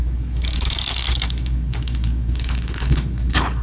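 Clear protective plastic film being peeled off the screen of a Samsung Galaxy S22 Ultra: a crackling, tearing rustle starting about half a second in and lasting under a second, then scattered lighter crackles and a sharper tick near the end.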